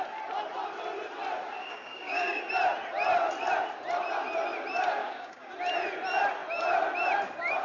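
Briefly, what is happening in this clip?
A large street crowd shouting.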